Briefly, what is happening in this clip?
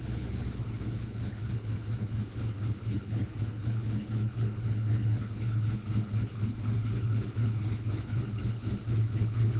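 Engine of a cammed GMC Sierra single-cab pickup idling steadily.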